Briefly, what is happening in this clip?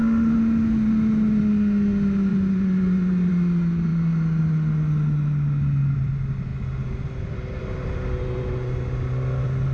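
BMW S1000R's inline-four engine under way.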